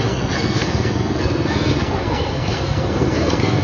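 A steady low engine rumble with an even pulse, as of a motor vehicle running nearby, with faint scattered ticks above it.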